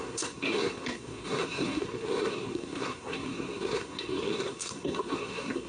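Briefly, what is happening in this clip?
A person chewing a mouthful of crunchy Drumstick mint chocolate chip cereal.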